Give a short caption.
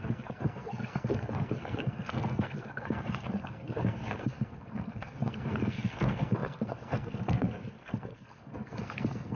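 Choppy waves slapping and splashing against the hull of an inflatable kayak in irregular surges, with wind buffeting the microphone.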